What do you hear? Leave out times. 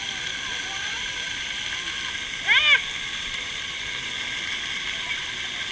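Splash-pad water jets spraying steadily, with children's voices calling out over it.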